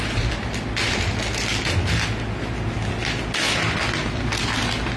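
A few sharp clicks and knocks with light plastic rustling, loudest about three and a half seconds in, as a zip-top freezer bag of thawed ground beef is handled on a kitchen counter.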